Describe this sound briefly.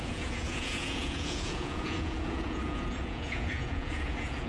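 A diesel engine running, its pitch rising and falling, over a heavy low rumble.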